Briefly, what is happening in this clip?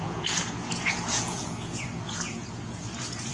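Dry fallen leaves crackling and rustling in irregular short bursts under a macaque's and the filmer's footsteps, over a steady low hum.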